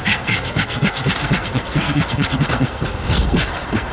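A man imitating a chimpanzee with rapid, breathy panting grunts, about four or five a second.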